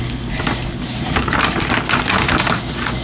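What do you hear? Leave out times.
Fizzing glass of oil over coloured water: an irregular crackle of many small pops and clicks as bubbles burst at the surface.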